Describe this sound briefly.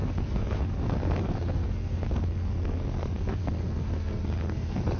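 Steady engine drone of a vehicle cruising along a road, with heavy wind rushing over the microphone.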